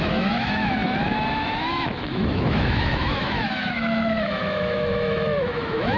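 FPV freestyle quadcopter's brushless motors and propellers, heard from the onboard camera: a whine whose pitch climbs and drops with the throttle over a rush of air. There is a brief dip about two seconds in, a long fall in pitch after that, and a quick up-and-down wobble near the end.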